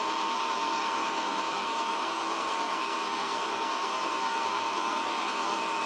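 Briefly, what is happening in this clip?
8mm film projector running: a steady mechanical whir with a constant high whine, unchanging throughout.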